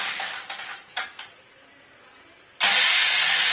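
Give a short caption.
Hydro Power 4400 portable generator's engine turned over by its electric starter from the key switch without catching.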